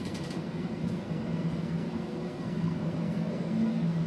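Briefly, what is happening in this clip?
Interior sound of a Regio-Shuttle diesel railcar under way: a steady low engine drone mixed with wheel-on-rail running noise, with occasional faint clicks from the track.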